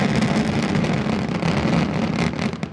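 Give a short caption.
Aerial fireworks display.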